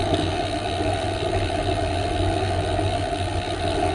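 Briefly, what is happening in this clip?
Riding noise from a camera on a moving bicycle: steady wind rumble on the microphone with rattling of the bike over the path.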